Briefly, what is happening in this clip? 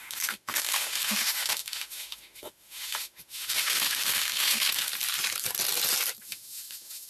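A cardboard shipping box being opened by hand. Scattered small clicks and scrapes come first.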